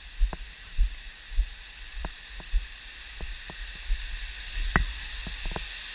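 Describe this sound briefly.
Low thuds of footsteps carried through a handheld action camera as its holder walks.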